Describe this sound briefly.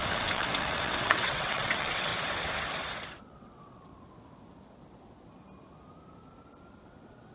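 Heavy rain pouring and streaming down a rain chain, with a few sharp drip ticks.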